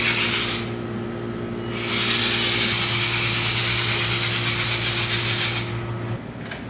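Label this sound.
RC car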